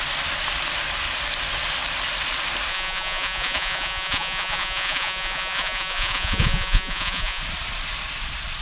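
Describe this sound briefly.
River snails in their shells stir-frying in a metal wok.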